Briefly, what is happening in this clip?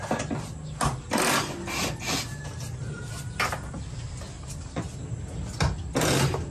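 A hard plastic trim panel being handled and worked on: a handful of short scrapes and knocks.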